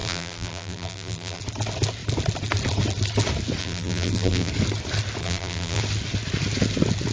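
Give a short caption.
Mountain bike rolling fast over a trail covered in dry fallen leaves: a continuous crackle of tyres through the leaves with frequent small clicks and rattles from the bike over bumps, over a steady low rumble.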